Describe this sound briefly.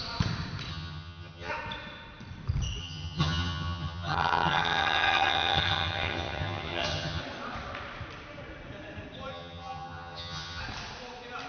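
Volleyball play echoing in a sports hall: ball hits and footfalls, with players calling out.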